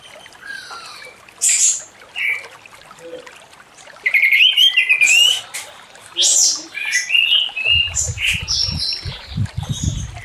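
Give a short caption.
Orange-headed thrush singing: phrases of fast, varied whistles and chirps, some sliding up or down in pitch, separated by short pauses.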